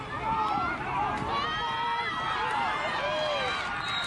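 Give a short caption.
A crowd of spectators shouting and cheering, many voices overlapping one another.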